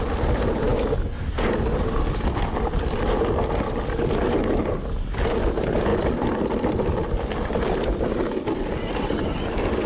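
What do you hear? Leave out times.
Mountain bike ridden fast down dirt forest singletrack: steady tyre roar over the dirt with wind rushing over the microphone.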